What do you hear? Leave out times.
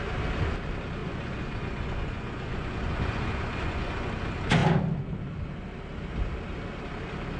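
A truck's engine running while it pulls a chained mid boom section of a telescoping boom lift off the fly boom. There is a single sharp knock late on.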